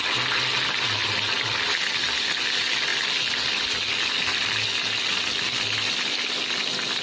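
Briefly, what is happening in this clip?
Dorado (mahi-mahi) fish steaks shallow-frying in hot oil in a pan, a steady, even sizzle.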